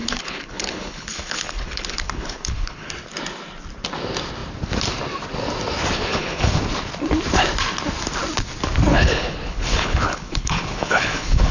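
Footsteps crunching in snow, with scattered sharp clicks and cracks of spruce twigs snapping and rustling as snow-laden branches are cleared by hand, busier in the second half.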